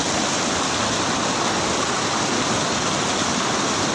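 Water pouring over a low weir and rushing through a shallow channel: a steady, loud rush of water.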